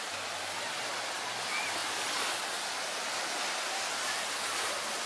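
Steady rush of running, splashing water, unchanging in level.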